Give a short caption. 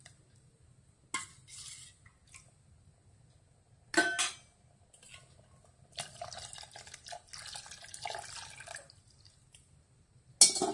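Metal ladle stirring stew and clinking against the sides of an aluminium pressure cooker, with a few sharp clanks of metal on metal.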